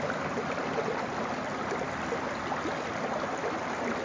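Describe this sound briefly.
A river flowing: a steady, unbroken rush of water.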